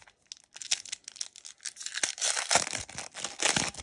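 Foil Pokémon booster pack wrapper being torn open and crinkled: a run of ripping and crinkling strokes that grows louder through the second half and stops just before the end.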